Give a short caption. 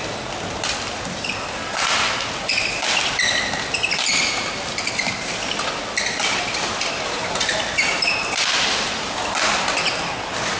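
Badminton rally.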